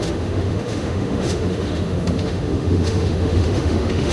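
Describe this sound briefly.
TFS tram passing by on its tracks.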